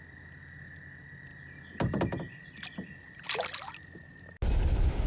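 A caught bass is released from the hand back into the water beside a kayak, with a splash about two seconds in and a second splash a second and a half later, over a steady high trill in the background. Near the end the sound cuts suddenly to loud wind noise on the microphone.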